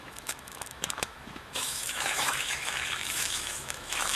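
Fresh oil hitting a hot steel saj pan, made from a harrow disc, and sizzling: a loud hiss that starts suddenly a little under two seconds in, after a few light crackles. This is the second round of burning in, or seasoning, the new pan.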